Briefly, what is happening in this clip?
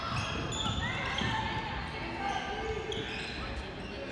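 Basketball game sounds in a gymnasium: a basketball bouncing on the hardwood court among players' and spectators' shouts.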